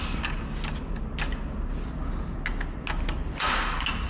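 Irregular sharp metallic clicks and clacks of a long socket wrench and dial angle gauge being fitted onto a main bearing cap bolt of a Volvo D13 truck engine, ready for the 120° angle-tightening step; the loudest click comes about three and a half seconds in.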